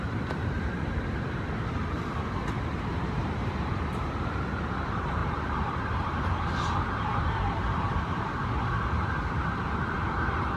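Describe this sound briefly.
Emergency vehicle siren wailing, its pitch rising and falling slowly.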